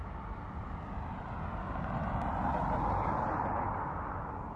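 A passing vehicle's rush of noise swells to a peak about three seconds in, then eases off.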